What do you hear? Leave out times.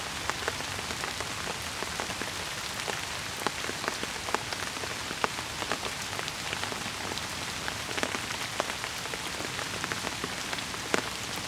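Steady rain falling, an even hiss with many separate drop hits close by.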